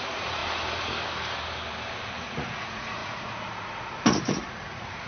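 Two knocks inside a steam locomotive cab over a steady low background rumble: a light knock about two and a half seconds in, then a sharp double knock, the loudest sound, about a second and a half later.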